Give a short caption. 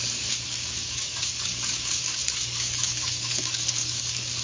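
Dry seasoning being shaken from a spice shaker onto a raw steak, a light irregular rattle and patter of grains over a steady hiss.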